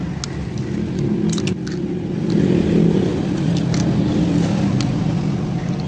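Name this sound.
hand tool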